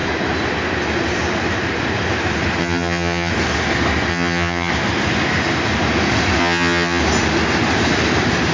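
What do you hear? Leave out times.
BNSF grain train's covered hopper cars rolling past, their steel wheels running on the rails with a steady, continuous noise.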